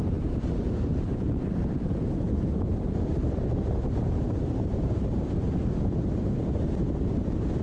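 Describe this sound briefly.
Steady low rumble of wind buffeting the microphone of a moving car, mixed with road noise.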